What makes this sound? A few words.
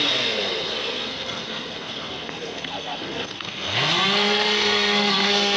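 chainsaw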